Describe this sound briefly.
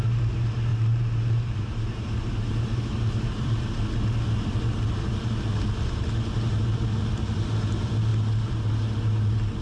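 Jaguar E-type engine running at steady cruising speed, a continuous low drone mixed with road and wind noise, heard from inside the car.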